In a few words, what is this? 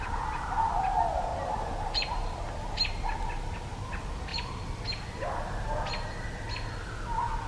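animal calls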